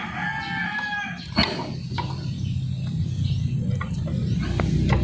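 A rooster crowing, its long call ending about a second in, followed by a few sharp clicks and knocks from hands working on a motorcycle's fuel hoses, over a steady low hum.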